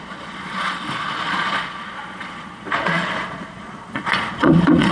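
Ice hockey game at close range: skate blades scraping the ice in a few swells, then a quick cluster of sharp knocks near the end, the loudest of them as players, sticks and puck come in tight around the net and boards.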